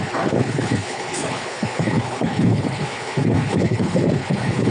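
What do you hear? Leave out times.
A steady mechanical hum like a fan running throughout.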